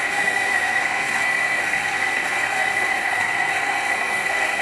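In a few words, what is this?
machine tool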